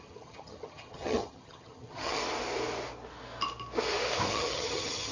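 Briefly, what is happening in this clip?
Mouth sounds of eating hot instant noodles: noisy slurps and hissing breaths drawn in and blown out through the mouth to cool the burning noodles, in several bursts that grow longer.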